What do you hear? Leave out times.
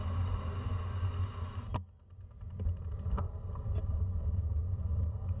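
Steady low rumble of wind buffeting a bicycle-mounted action camera's microphone, mixed with tyres rolling over brick pavers as the bike rides along.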